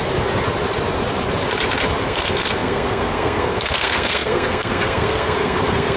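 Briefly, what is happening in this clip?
Mat'54 'Hondekop' electric multiple unit approaching in the distance: a low, steady rumble.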